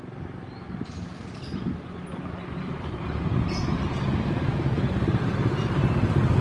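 A vehicle engine rumbling with rapid low pulses, growing steadily louder over the last few seconds as it comes closer.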